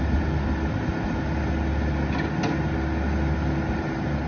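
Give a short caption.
Volvo ECR88D compact excavator's diesel engine running steadily with a low hum while the machine moves.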